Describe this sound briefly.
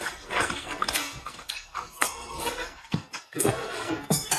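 Crunching and chewing of raw green onion stalks, a run of short crisp crunches.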